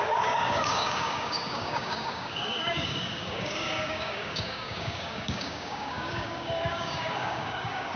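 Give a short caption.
Several people talking and calling out in an echoing sports hall, with a few sharp volleyball impacts now and then.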